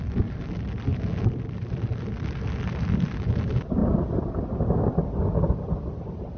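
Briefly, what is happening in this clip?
Thunderstorm: continuous low rolling thunder.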